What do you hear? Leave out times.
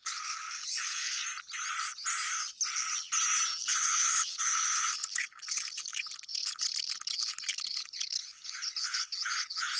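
Edible-nest swiftlet colony call: many swiftlets twittering together, a dense, unbroken stream of rapid clicks and high chirping trills. It is a swiftlet-house lure sound of the 'colony' type, used to draw young swiftlets into a new building.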